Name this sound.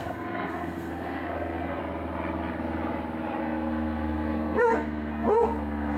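dog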